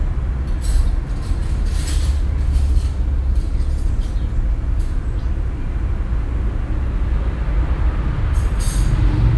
Sat., 30.08.2008 16:45
quiet backyard restaurant terrace. this place may sound different in the near future, a city autobahn is planned in the direct neighbourhood.
Berlin, 30 August 2008, 16:45